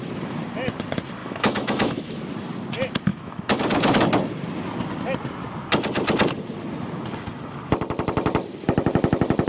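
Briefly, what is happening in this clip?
Belt-fed machine guns, an M240 and an M2 .50-calibre heavy machine gun, firing short bursts.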